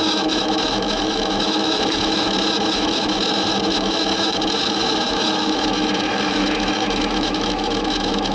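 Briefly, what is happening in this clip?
Steady wind and road noise on a camera riding on a moving bicycle.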